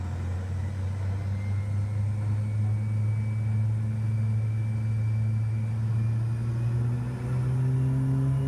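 Cabin drone of a de Havilland Canada DHC-6 Twin Otter's PT6A turboprop engines and propellers in flight: a loud, steady deep hum that rises a little in pitch near the end.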